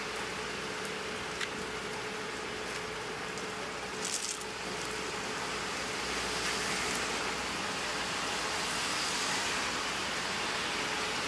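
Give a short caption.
Automatic ramen cooker heating a paper bowl of instant ramen on its induction burner: a steady hiss of water heating.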